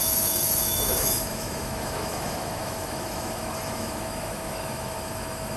Mews Rd, Fremantle WA, Australia - Little Creatures Brewery - External Tank Sounds
Strange noises from what sounds like gas pumping into what appears to be beer brewing tanks.
16 November 2017